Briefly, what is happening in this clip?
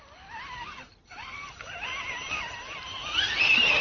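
Radio-controlled off-road truck's electric motor and gears whining as it is driven through mud, the pitch sliding up and down with the throttle.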